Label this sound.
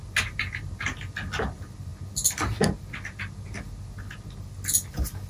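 hand handling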